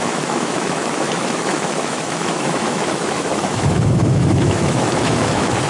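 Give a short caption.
Heavy rain falling steadily on a lake and the surrounding grass.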